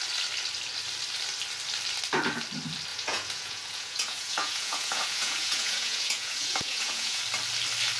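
Sliced onions sizzling in hot oil in a steel kadhai, a steady loud hiss. A few short clicks and scrapes come from a metal spatula stirring them.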